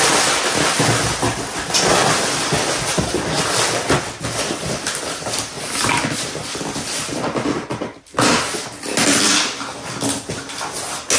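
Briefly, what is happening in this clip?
Packing tape pulled off a handheld tape gun to seal a cardboard box: several long, noisy tearing strips, with the box handled and knocked on the table between them.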